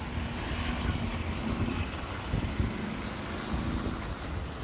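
Wind rumbling on the microphone over steady road-traffic noise, with a faint engine hum that comes and goes.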